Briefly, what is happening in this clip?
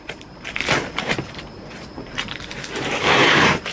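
Clear plastic packing tape being picked at and peeled off a cardboard box.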